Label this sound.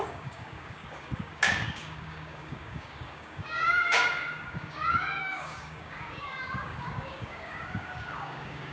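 voice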